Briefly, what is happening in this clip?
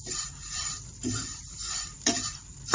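Vermicelli sizzling in a hot non-stick frying pan just after a few spoonfuls of water are sprinkled on to soften it, while a metal spatula stirs it and scrapes the pan.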